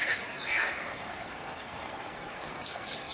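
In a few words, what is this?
bird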